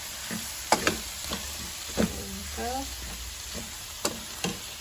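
A wooden spatula stirring potatoes, runner beans and tomatoes in a non-stick pan, knocking against the pan several times, over a steady sizzle of the vegetables frying.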